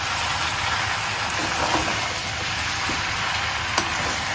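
Chicken frying dry in masala in a pan, sizzling steadily while a spoon stirs it and scrapes against the pan. A sharper knock of the spoon comes about four seconds in.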